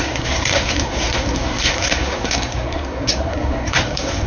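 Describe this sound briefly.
Packaging being handled and opened, with irregular rustling and crinkling broken by sharp clicks and scrapes.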